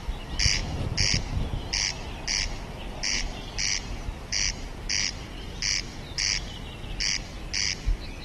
Soundscapes > Nature
CORNCRAKE and other night birds 5
corncrake and other night birds recorded with Zoom H1n